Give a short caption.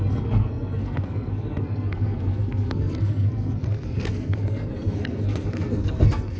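Intercity bus running at road speed, heard from inside the cabin as a steady low rumble and hum.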